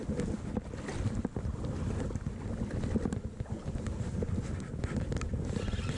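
Wind buffeting the microphone, a dense low rumble, with handling rustle and scattered clicks from the rod and spinning reel being worked right beside it; the rumble drops away sharply near the end.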